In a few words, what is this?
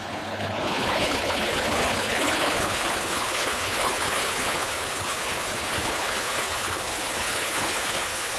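tractor engine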